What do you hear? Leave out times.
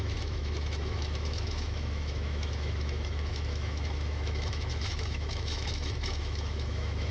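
Kubota B2601 compact tractor's three-cylinder diesel engine running steadily under load while the rear blade pushes snow. Over the engine there is a constant hiss with light crackle from the snow being pushed along.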